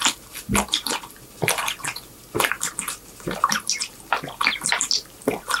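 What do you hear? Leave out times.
A person gulping water from a plastic water bottle, heard up close: a run of irregular wet gulps and swallows.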